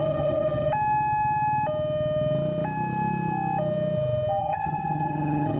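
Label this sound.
crossing alarm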